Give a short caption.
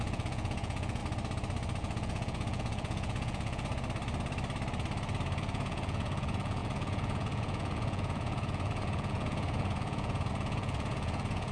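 Portable engine-driven rice thresher running loud and steady while bundles of rice stalks are fed into it and threshed.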